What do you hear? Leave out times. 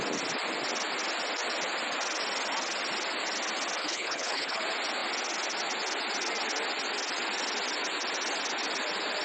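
Floodwater pouring through the open gates and down the chutes of a dam spillway: a loud, steady rush of water that does not change.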